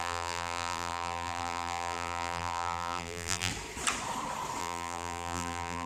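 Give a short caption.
Richpeace automatic template sewing machine running, its sewing head and drive giving a steady mechanical hum.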